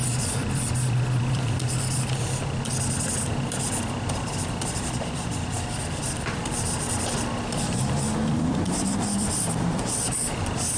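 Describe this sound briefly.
Plastic stylus rubbing across a pen-display tablet's screen while drawing, faint, with a few sharp taps of the pen tip on the glass.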